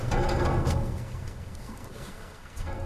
Povoa Das Leiras, Portugal, goat banging on a metal door - PovoaDasLeirasGoatDoor
Povoa Das Leiras, stable with a metal door and a goat behind, world listening day, recorded together with Ginte Zulyte.
18 July 2012